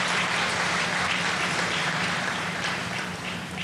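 Audience applause, an even patter of many hands clapping that slowly fades toward the end.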